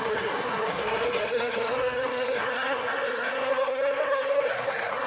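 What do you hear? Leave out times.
EP2K electric passenger locomotive pulling away with its train: a steady whine from the drive, with overtones, rises slowly in pitch as it gathers speed, over the rumble of the moving train.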